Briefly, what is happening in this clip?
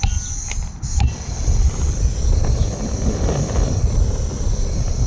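Handheld gas blowtorch being lit and run.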